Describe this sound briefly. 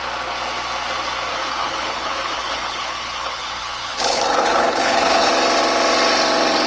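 Carbatec mini wood lathe running with a steady motor hum.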